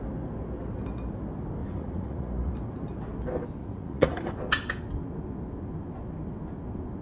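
A few sharp clinks about three and a half to four and a half seconds in, from a metal spoon and a glass jar of caramel sauce being handled, over a faint steady room hum.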